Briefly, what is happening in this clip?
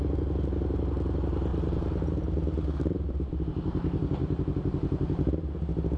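Yamaha MT-25's parallel-twin engine running through an R9 H2 full-system aftermarket exhaust, heard from the rider's seat on the move. The revs rise and fall over and over.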